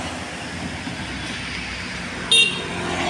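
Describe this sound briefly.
Road traffic passing close by.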